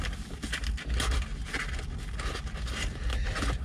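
Cardboard sandwich box being handled and opened by hand: scattered light scrapes, taps and crackles of cardboard and paper, over a low steady rumble.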